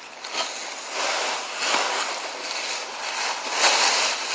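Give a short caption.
Irregular rustling and handling noise close to the microphone, coming in uneven waves.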